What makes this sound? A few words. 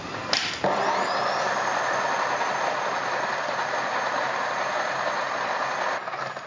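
food processor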